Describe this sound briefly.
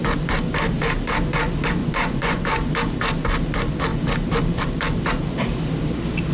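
Wedge makeup sponge dabbed again and again on a small textured canvas, laying on paint.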